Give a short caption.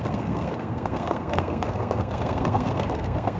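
Hard wheels of a rolling suitcase rattling over pavement, growing louder as it comes closer.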